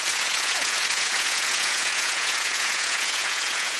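Studio audience applauding steadily: dense, even clapping throughout.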